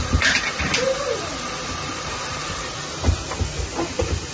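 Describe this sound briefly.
Chopped onions frying in oil in an aluminium saucepan, a steady low sizzle, broken by several sharp knocks and clatters.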